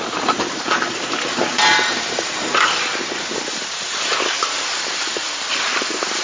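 Metal spatula scraping and clinking against a wok while chunks of raw sweet potato are turned in sauce, with a sharp ringing clank about two seconds in and a lighter one a second later.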